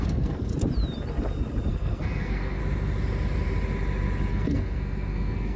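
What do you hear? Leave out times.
Pickup truck driving slowly across a bumpy pasture: steady engine and body rumble with a thin steady whine.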